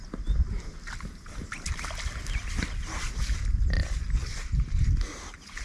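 Kune Kune pig grunting softly as it roots and grazes in the grass, with intermittent low rumbles.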